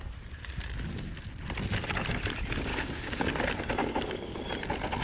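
Mountain bike ridden hard on a dirt trail. Wind buffets the onboard camera's microphone with a low rumble, and from about two seconds in there is a steady crunch of tyres over dirt and leaves, full of rattles and knocks from the bike.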